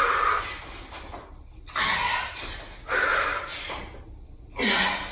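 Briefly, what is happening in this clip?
A woman breathing hard during a kettlebell drill.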